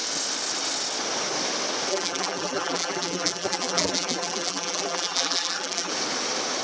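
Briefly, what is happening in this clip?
A 5500 2WD tractor's engine running steadily as it works a front-loader grab bucket, an even noisy drone with no clear changes.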